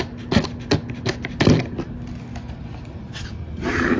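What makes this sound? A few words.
cordless drill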